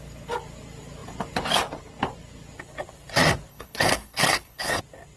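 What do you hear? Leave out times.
Cordless drill driving a screw through a perforated metal gutter guard into the gutter lip, run in a series of short bursts.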